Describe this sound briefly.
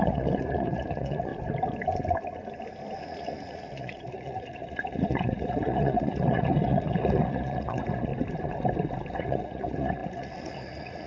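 Underwater sound picked up by a diver's camera.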